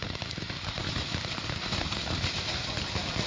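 Ground fountain firework spraying sparks: a steady hiss thick with rapid crackling, growing louder as it burns.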